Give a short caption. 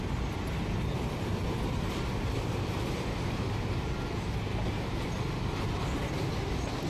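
Steady low rumble of harbour ferries' diesel engines running at the pier, with general waterfront noise over it.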